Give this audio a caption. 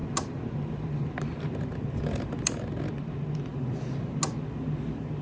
Sound effects > Objects / House appliances
simple lightswitch. my own sound. shot on an iphone